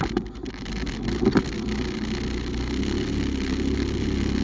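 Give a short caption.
Bumoto Regnum motorcycle engine running under way, its note swelling and easing with the throttle over a steady bed of road and wind noise. A few short sharp knocks break through.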